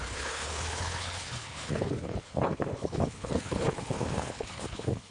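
A motorcycle engine running close by, a steady low note for about two seconds, then pulling away. From about one and a half seconds in, louder choppy, irregular sounds cover it.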